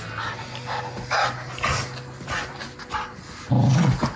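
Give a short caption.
Red cocker spaniel growling in short low bursts as he tugs at a stuffed toy chicken: play growls in a game of tug-of-war.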